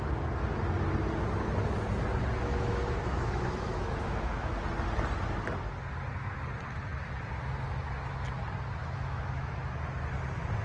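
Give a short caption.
Steady traffic noise from a busy highway.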